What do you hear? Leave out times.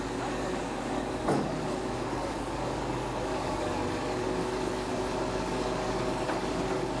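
Flatbed truck's engine running steadily under a hiss.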